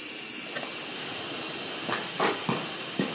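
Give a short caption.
Outdoor forest ambience dominated by a steady, high-pitched insect chorus.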